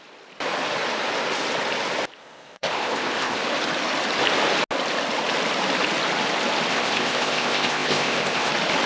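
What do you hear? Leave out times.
Rushing river water pouring over rocky shoals and rapids.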